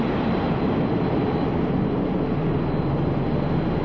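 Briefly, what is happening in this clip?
Breakfast-cereal flake processing line running: a loud, steady mechanical din of the machinery, with a faint, steady high whine over it.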